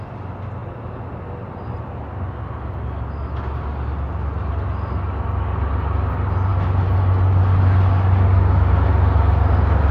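Diesel-hauled passenger train approaching: the locomotive's low engine drone and the rumble of the train grow steadily louder as it nears.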